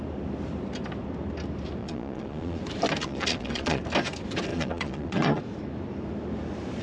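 Knocks and clatter of gear being handled on a small fiberglass boat, a cluster of about five sharp knocks from about three seconds in, the last one loudest, over steady background noise.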